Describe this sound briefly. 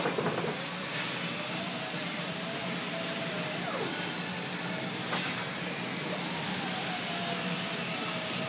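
Brazing torch flame, its gas fed with liquid flux, hissing steadily with a wavering tone running through the hiss.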